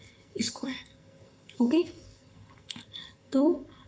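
Mostly quiet pause in a woman's speech: a breath and a soft spoken 'okay', with one faint short click just before the end.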